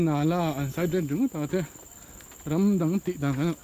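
Steady high-pitched drone of tropical forest insects, heard under a man's voice that comes and goes in two stretches.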